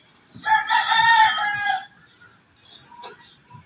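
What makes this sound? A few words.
rooster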